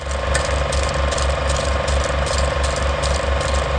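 Film projector running: a steady mechanical clatter over a constant hum, pulsing about four times a second, fading in at the start.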